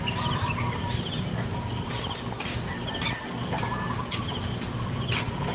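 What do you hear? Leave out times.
Rural morning ambience: insects chirp steadily in an even, pulsing rhythm.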